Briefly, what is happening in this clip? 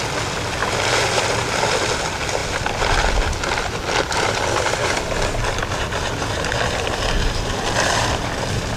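Dry bagged concrete mix pouring out of a paper sack into a wooden form over rocks.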